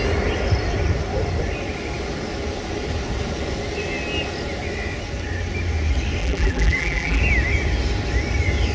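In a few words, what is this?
birds and insects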